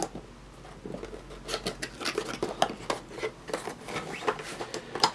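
A cardboard box being handled and its packaging pulled out: irregular scraping, rustling and light knocks of cardboard.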